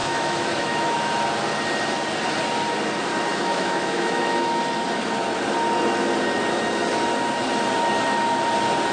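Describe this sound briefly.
Electric walk-behind drum floor sander, belt-driven with a dust-collection bag, running steadily as it sands an old solid-wood parquet floor down to bare wood: a loud, even grinding noise with a steady high whine.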